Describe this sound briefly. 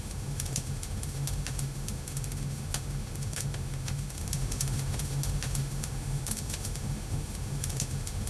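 Wood fire crackling, with irregular sharp pops and snaps over a steady low rumble.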